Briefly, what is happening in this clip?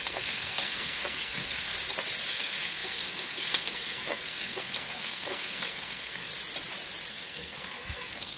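Chopped onions, tomatoes, garlic and ginger sizzling in oil and butter in a metal kadhai while a spatula stirs and scrapes them against the pan, being fried down until soft.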